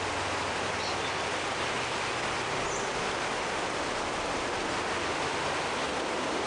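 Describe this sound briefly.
Steady rush of flowing water, like a river pouring over a weir.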